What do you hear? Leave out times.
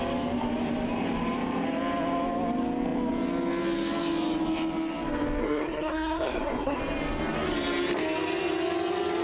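Several racing motorcycles running hard on track, their engine notes climbing and falling as they accelerate and brake, with more than one bike heard at once.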